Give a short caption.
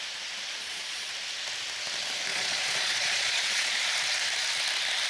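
Roco model train rolling past close by, the hissing clatter of its wheels on the track swelling as it comes nearest.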